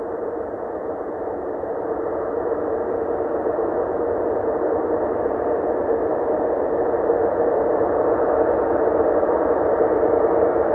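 Ambient soundtrack drone: a steady, hazy hum held on one note, slowly growing louder.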